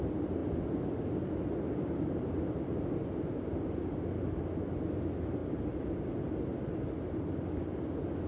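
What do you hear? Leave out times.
Steady rushing noise of ocean surf and wind on a sandy beach, even throughout with no single wave standing out.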